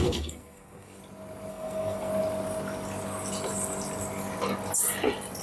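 Siemens condenser tumble dryer's water pump running, a steady hum with water flowing as it pumps the collected condensate up to the water container drawer. A short sharp clatter about four and a half seconds in.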